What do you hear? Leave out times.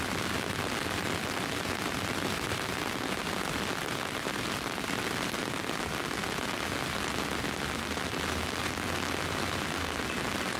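Steady rain falling on wet stone paving, a dense even hiss of drops.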